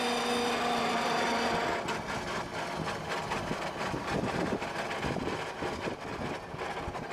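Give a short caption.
Electric-converted David Brown 880 tractor driving along.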